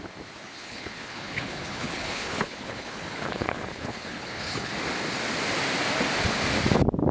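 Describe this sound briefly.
Wind rushing across the microphone, a steady hiss that slowly grows louder.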